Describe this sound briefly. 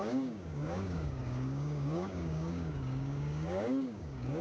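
Polaris Khaos 9R snowmobile's 850 two-stroke twin revving up and down over and over as the throttle is worked while riding.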